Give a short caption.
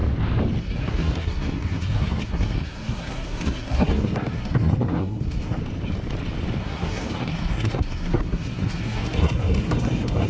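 Heavy wind buffeting on an action camera's microphone during a fast downhill mountain-bike descent on dry dirt and gravel. Tyres rumble over the loose surface, and the bike rattles and knocks repeatedly over bumps throughout.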